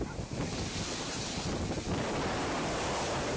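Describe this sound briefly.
Sea waves breaking and washing through shallow surf, with heavy wind buffeting the microphone.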